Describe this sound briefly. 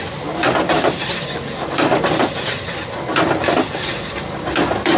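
A metal spatula knocking and scraping in a frying pan as chopped vegetables are stir-fried over a gas flame.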